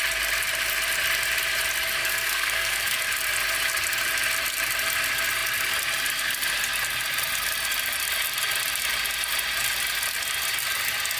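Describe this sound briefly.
Homemade electric motor driving a small water pump, running steadily, with water gushing from the pump's outlet pipe.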